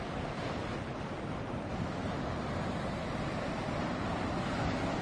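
Steady, loud rush of surf and wind on the microphone at the seashore. It cuts off abruptly about four and a half seconds in, and after a brief gap a much quieter sound with faint knocks follows.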